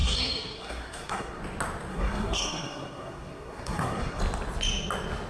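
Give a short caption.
Table tennis ball bouncing on the table and struck by bats: a dozen or so light clicking pings at uneven intervals.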